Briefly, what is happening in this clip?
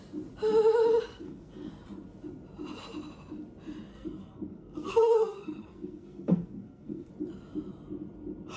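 A woman in labour breathing hard through a contraction.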